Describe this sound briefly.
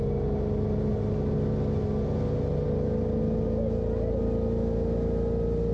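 MerCruiser sterndrive engine of a Chris-Craft cuddy cabin boat running at a steady high speed under load, towing a wakeboarder, with the rush of water from the wake behind it.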